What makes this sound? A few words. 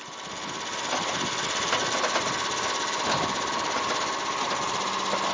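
sawmill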